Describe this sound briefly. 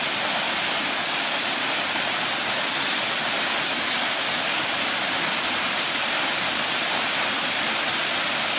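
Silverband Falls, a narrow waterfall dropping down a rock face onto rocks and a pool, giving a steady rush of falling water.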